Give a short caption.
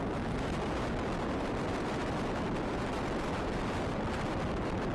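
Loud, steady wind rushing over the microphone of a moving motorcycle.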